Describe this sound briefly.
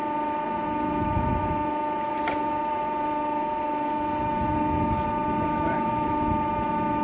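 Steady high-pitched machine whine with a lower hum that pulses on and off over a low rumble.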